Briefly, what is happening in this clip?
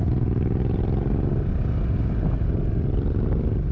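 Peugeot Métropolis three-wheeled scooter under way, its single-cylinder engine note rising and falling several times as the speed changes, under a heavy low rumble of wind on the microphone.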